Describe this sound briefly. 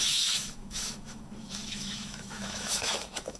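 Paper and card being handled: a record sleeve and printed inserts sliding, rustling and being set down on a table, with a few sharp taps and scrapes in between.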